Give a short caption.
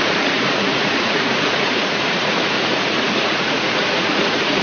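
A steady, even rushing noise like falling water.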